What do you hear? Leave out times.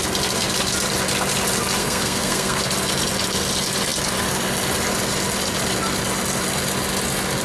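Zojirushi electric hot-water pot dispensing near-boiling water: its pump motor hums steadily while the water pours in a stream into a plastic instant-noodle tray.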